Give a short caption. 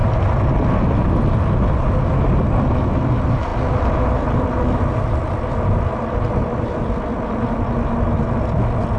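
Wind buffeting a bike-mounted action camera's microphone during an e-bike ride, with steady rumble from riding and a faint steady mechanical whine.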